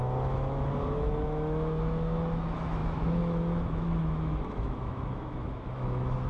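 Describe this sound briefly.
Mazda Miata NA8's 1.8-litre four-cylinder engine under hard autocross driving, heard from inside the open-top cabin.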